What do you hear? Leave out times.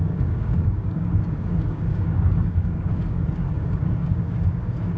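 Car interior road noise while driving: a steady low rumble of engine and tyres heard inside the cabin.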